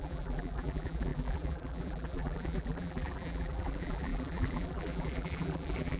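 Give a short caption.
Onboard sound of a model aeroplane in flight: the motor and propeller whine steadily over heavy wind rush on the microphone.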